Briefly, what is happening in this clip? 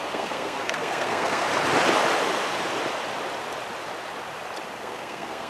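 Small waves of an incoming tide washing onto a sandy beach.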